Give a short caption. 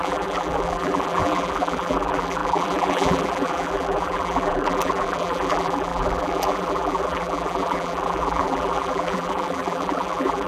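Shallow, rocky mountain stream running over stones: a steady rushing ripple of water.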